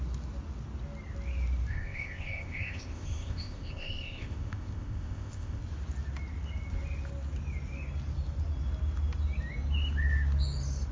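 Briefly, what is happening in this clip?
Small birds chirping in several scattered bursts over a low steady rumble.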